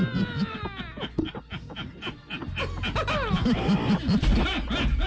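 A person laughing: a long falling vocal cry at the start, then quick repeated short bursts of laughter.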